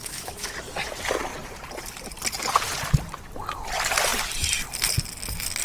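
Water splashing and sloshing as a hooked smallmouth bass thrashes at the surface and is swung up out of the water. The biggest splash comes about four seconds in.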